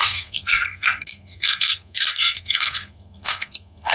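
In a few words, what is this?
plastic wrapper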